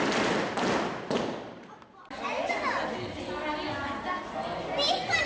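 A noisy crowd of children's voices, shouting and chattering together, breaking off abruptly about one and a half seconds in. Overlapping children's voices then return, calling out high near the end.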